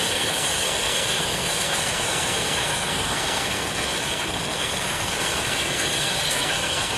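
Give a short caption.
Empty coal hopper cars of a freight train rolling past, a steady rumble and rattle of wheels on rail, with a faint high squeal of wheels against the rails.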